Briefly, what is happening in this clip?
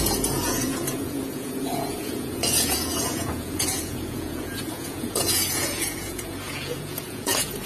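Metal ladle and steel cookware clinking and scraping: a handful of scattered sharp clinks.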